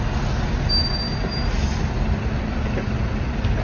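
Steady low rumble of outdoor background noise, with a short, thin high tone about a second in.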